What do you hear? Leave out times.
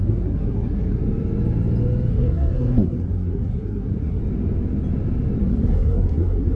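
Interior sound of a Volgabus-4298.G4 city bus under way, its Weichai CNG engine and drivetrain humming over a steady road rumble.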